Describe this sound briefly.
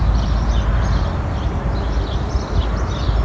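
Small birds chirping in quick, repeated short notes over a low, steady rumble.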